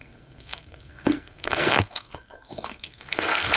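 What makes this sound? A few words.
plastic glove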